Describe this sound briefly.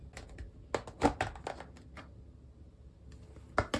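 Plastic cling film crinkling and rustling in several bursts as it is handled and unwrapped from a boiled egg.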